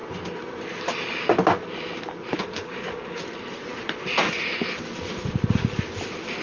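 A metal spoon stirring thick cake batter in a plastic mixing bowl: soft scraping and swishing, with a few sharp knocks of the spoon against the bowl, the loudest about one and a half seconds in.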